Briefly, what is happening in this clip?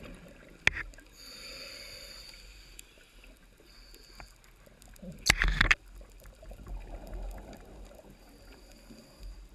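Underwater sound picked up by a camera in its waterproof housing: a steady low rush and hiss of water.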